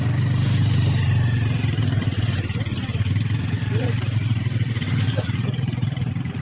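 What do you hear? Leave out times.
Street noise on a wet road: a vehicle engine running with passing traffic and indistinct voices of people nearby.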